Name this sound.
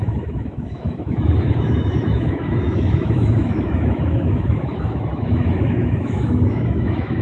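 metro train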